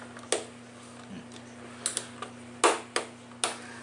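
Sharp, irregular clicks of a Torx screwdriver working at a screw in a leaf blower's plastic fan housing, about five in all, most of them bunched in the second half, over a steady low hum.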